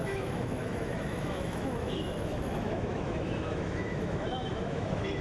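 Crowd hubbub: many people talking at once in a steady, loud murmur, with no single clear voice.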